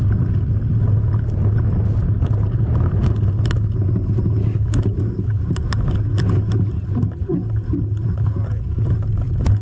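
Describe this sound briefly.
Steady low vehicle rumble, even in pitch throughout, with frequent short knocks and rattles over it.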